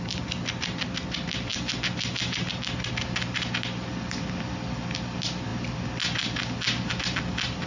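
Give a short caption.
A grey squirrel gnawing and chewing a nut.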